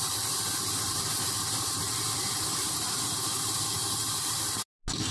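Small peeled shrimp and onions simmering and sizzling in their own released water under a glass lid, a steady hiss. The sound cuts out for a moment near the end.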